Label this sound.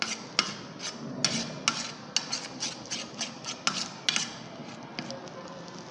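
spoon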